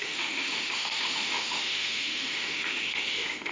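Water misted from a spray bottle onto a strand of curly hair to wet it: a steady hiss lasting about three and a half seconds that fades out near the end.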